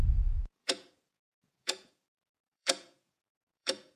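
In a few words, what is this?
clock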